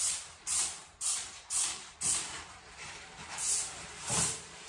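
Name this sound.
spray bottle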